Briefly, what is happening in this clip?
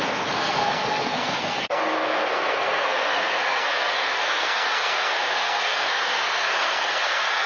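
Locomotive-hauled passenger train of blue coaches approaching and running past on electrified main-line track, the wheels rumbling and clattering on the rails.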